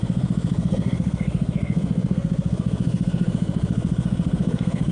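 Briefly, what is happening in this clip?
Vespa GTV 300 scooter's single-cylinder four-stroke engine running under way.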